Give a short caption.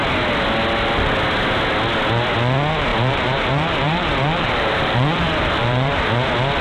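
HPI Baja 5B 1/5-scale RC buggy's two-stroke petrol engine, heard close from a camera mounted on the car, revving up and down over and over with the throttle as it races.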